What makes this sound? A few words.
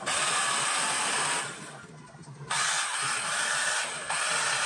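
power carving tool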